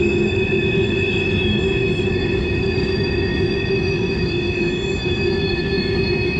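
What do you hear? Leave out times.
Empty coal hopper cars rolling around a sharp railway curve, their wheel flanges squealing in several held high tones over a steady low rumble of wheels on rail.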